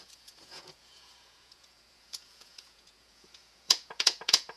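Light clicks and taps of a plastic measuring spoon against a spice tin as ground black pepper is shaken out into the spoon: a few scattered taps, then a quick run of taps about three and a half seconds in.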